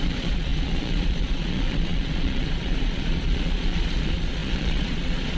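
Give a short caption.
Steady road noise inside a car driving on a rain-soaked expressway: a low engine and drivetrain hum under the even hiss of tyres on wet pavement.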